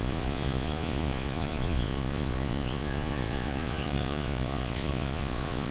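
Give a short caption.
Birds chirping and calling over a steady low background rumble.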